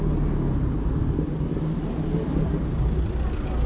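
Steady low rumble of road and traffic noise heard while riding an Okai ES400A electric scooter, mostly the scooter's tyres and vibration on the street mixed with passing cars.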